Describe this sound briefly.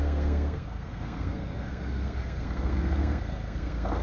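A motor vehicle's engine running as it labours over a rough hill track.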